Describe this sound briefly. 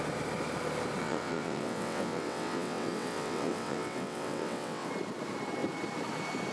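Outboard motor of a small tender boat running at speed, with water rushing in its wake.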